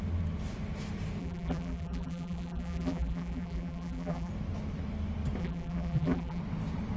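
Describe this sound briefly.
A ZiU-682 trolleybus under way, heard from on board.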